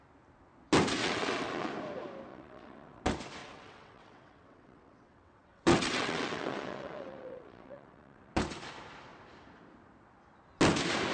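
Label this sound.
fireworks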